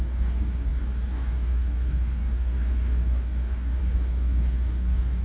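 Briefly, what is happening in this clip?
Steady low rumble inside a bilevel commuter coach coupled right behind an F59PH diesel locomotive: the locomotive's diesel engine working and the wheels running on the rails.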